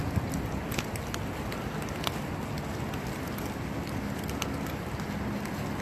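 Light rain pattering on damp fallen leaves: a soft steady hiss with a few faint drop ticks here and there.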